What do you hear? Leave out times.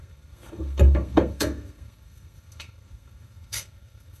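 Handling noise from work on a washing machine's plastic water inlet valves: scattered sharp clicks of wire connectors and hose fittings, and pliers working at a hose connection.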